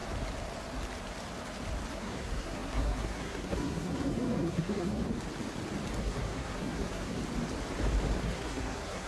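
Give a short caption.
Heavy rain pouring steadily with thunder, deep rumbles rolling in a few times.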